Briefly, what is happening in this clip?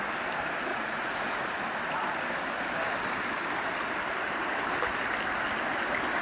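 Manitou River's shallow rapids rushing steadily over rocks.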